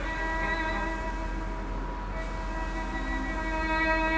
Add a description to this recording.
Outdoor at the railway tracks nearby the main station during the documenta 13. The sound of a sound installation by Susan Philipsz accompanied by the sounds of incoming trains. soundmap d - social ambiences, art places and topographic field recordings